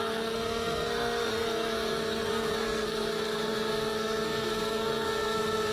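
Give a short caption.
Blade 200QX quadcopter's brushless motors and propellers humming steadily in flight, heard close up from a camera mounted on its frame.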